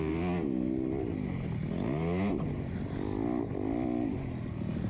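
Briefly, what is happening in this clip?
Honda CRF250 dirt bike's single-cylinder four-stroke engine under riding load, revving up and down repeatedly.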